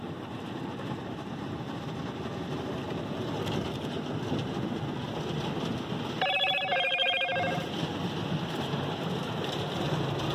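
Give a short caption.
Automatic car wash heard from inside the car.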